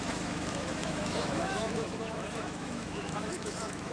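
A crowd of men's voices shouting and calling over one another, with no single clear speaker, over a steady low rumble.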